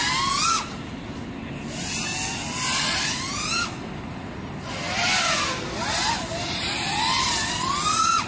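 Small FPV quadcopter's motors whining, the pitch rising and falling in bursts as the throttle is pushed and eased. The whine is loudest near the start and again just before the end, where it cuts off sharply.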